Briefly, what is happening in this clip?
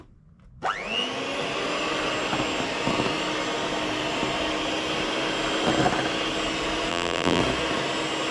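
An electric kitchen appliance motor mixing cake batter.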